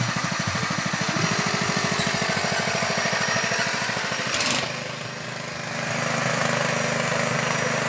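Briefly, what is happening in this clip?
Small engine running steadily, driving a fish-feed pellet machine.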